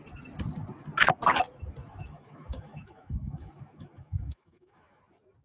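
Typing on a laptop keyboard: a run of irregular key clicks as a line of text is typed, stopping about four and a half seconds in.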